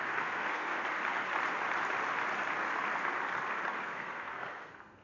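A large audience applauding steadily, the clapping dying away about four and a half seconds in.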